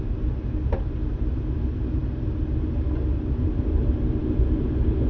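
Wind gusting across the microphone, a steady low rumble that grows a little louder toward the end, with one brief click about a second in.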